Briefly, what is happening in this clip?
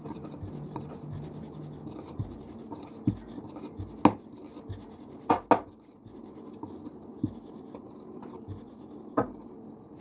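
Rolling pin rolling roti dough on a round rolling board: a steady low rubbing and scraping, broken by scattered sharp knocks of the pin and board.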